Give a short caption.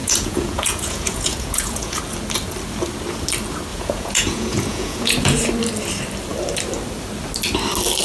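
Close-miked biting and chewing of crisp fried momos (fried dumplings), with many sharp wet mouth clicks and some crunching.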